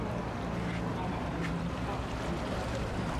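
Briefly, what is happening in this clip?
Steady canal-side hum of a motorboat engine on the water, mixed with wind on the microphone.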